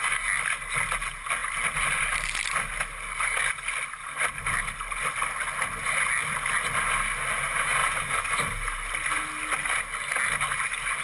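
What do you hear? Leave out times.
Rushing water and spray off the bow of a Laser dinghy moving fast through choppy water, a steady, loud wash of noise, with wind buffeting the deck-mounted microphone.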